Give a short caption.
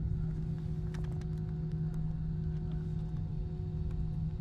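Jet airliner's engines at steady takeoff thrust, heard inside the cabin: a loud, even rumble with a constant low drone, and a few faint clicks and rattles.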